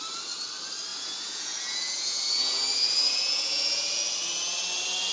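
Logo 800 electric RC helicopter spooling up on the ground: a whine of motor and rotor rising steadily in pitch and growing louder as the head comes up to speed.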